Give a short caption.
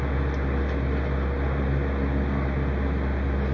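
A steady low hum with an even hiss over it, unchanging throughout, like a small motor or fan running.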